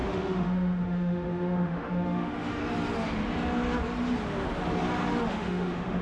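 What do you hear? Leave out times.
Racing pickup trucks' engines at full speed on the circuit, several passing one after another, their engine notes climbing, holding and dropping in steps through gear changes.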